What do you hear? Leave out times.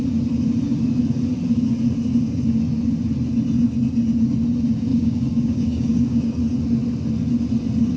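CSX coal train's open hopper cars rolling past on the rails: a steady, low, even sound of wheels on track with no distinct clicks or horn.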